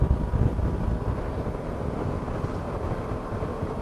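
Wind rumble buffeting a helmet-mounted microphone over the steady drone of a Yamaha Tracer 900's three-cylinder engine cruising at road speed.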